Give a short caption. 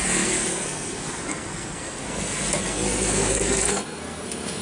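Road traffic going by as a steady noise.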